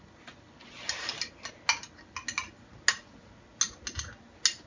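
A spoon clinking and scraping against a glass salsa jar as salsa is spooned onto nachos: a scattered series of sharp clicks, with a short rustling scrape about a second in.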